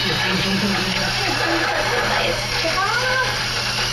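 Indistinct voices with rising and falling pitch over a steady low hum.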